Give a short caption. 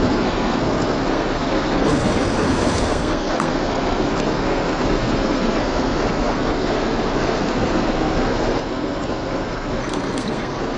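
Steady rushing of a flowing river or stream, used as background ambience.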